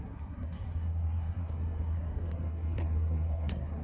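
Chevrolet Monte Carlo SS idling with a steady low hum. Footsteps crunch on gravel about once a second.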